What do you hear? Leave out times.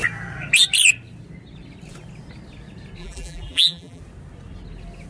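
Red-whiskered bulbul singing.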